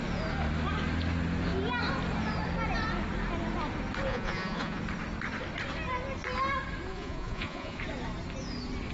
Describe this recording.
In the square, in front of the temple, Small village, Traffic Sound, A group of children playing games